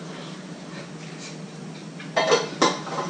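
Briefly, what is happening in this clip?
Light kitchen handling sounds: utensils and small items clinking and knocking on a wooden counter.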